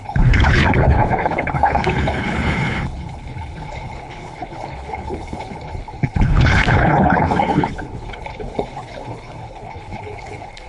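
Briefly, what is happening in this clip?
Scuba diver breathing through a regulator underwater.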